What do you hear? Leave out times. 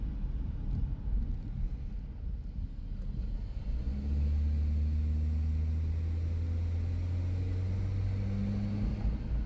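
A car being driven, with a steady low rumble of engine and road noise.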